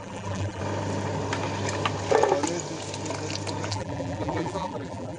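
Electric motor of a mini-industrial tomato press juicer running with a steady hum while it crushes tomatoes into juice and pulp. The hum weakens about three and a half seconds in.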